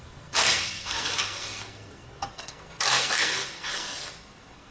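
Cordless impact wrench run in two bursts of a little over a second each, driving the bolts of a rear sway bar drop bracket home.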